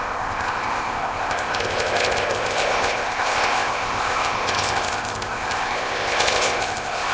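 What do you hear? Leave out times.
Ocean drum played by hand, the BBs inside rolling across the drumhead in a steady rushing wash that rises and falls in slow swells, meant to imitate ocean surf.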